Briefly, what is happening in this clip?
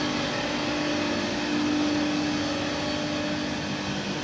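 CNC router cutting a board, its spindle running with the dust-extraction blower.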